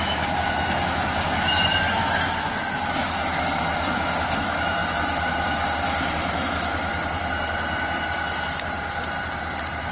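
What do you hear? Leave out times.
SD40-2 diesel locomotive moving slowly with a couple of cars: a low engine rumble under a squealing wheel tone that wavers up and down in pitch.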